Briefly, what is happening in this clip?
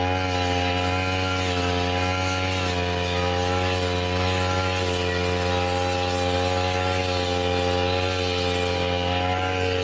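Backpack brush cutter engine running steadily at high speed while its metal blade cuts tall wet grass.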